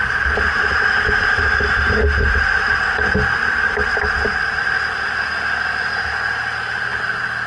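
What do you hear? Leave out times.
Kawasaki sport bike engine running steadily at a standstill, heard through a helmet-mounted action camera.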